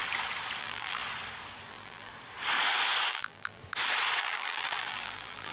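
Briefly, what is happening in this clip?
Ocean wave ambience: water noise washing in and falling back in several slow swells.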